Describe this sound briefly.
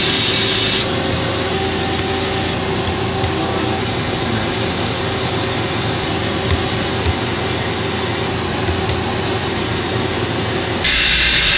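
Steady machine-shop running noise from a CNC milling machine: a hiss over a low hum with a few steady tones.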